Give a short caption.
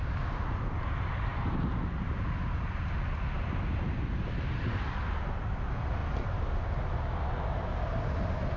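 Wind buffeting the microphone with a steady low rumble while riding along a road, with road noise swelling and fading several times.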